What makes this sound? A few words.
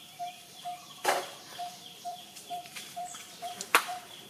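bird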